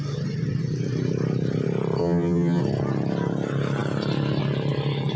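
A motorcycle engine running close by, its steady hum swelling about one and a half seconds in and then easing off a little.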